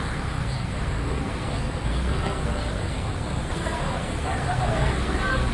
Longhua Rd., Longtan Dist. - Walking in the traditional market
Traditional market, Traffic sound